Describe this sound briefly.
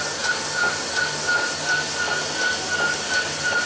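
Sunnen honing machine running a diamond hone head in an engine cylinder bore, rough-honing the bore toward finish size.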